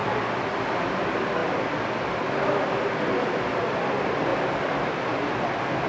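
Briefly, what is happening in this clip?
Steady background noise: an even hiss and rumble with no distinct events.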